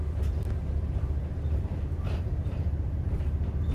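Steady low engine and road rumble of a bus, heard from inside while riding, with a few brief clicks or rattles over it.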